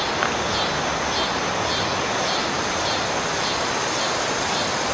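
Steady outdoor background hiss with a faint high chirp repeating about every half second, fading away near the end.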